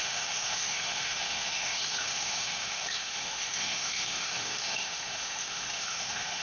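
Malpua batter deep-frying in hot oil: a steady sizzle with scattered small crackles.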